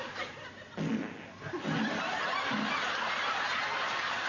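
Audience laughing: a few separate laughs at first, then a steady wash of laughter from about two seconds in.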